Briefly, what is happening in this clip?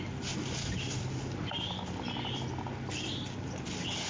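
Buff Orpington and laced Wyandotte hens scratching through a pile of dry fallen leaves, the leaves rustling and crackling in repeated bursts, with a few short high chirps.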